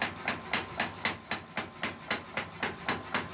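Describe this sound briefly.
Mechanical power hammer.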